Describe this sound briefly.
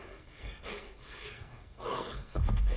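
Bar-facing burpees on a rubber gym floor.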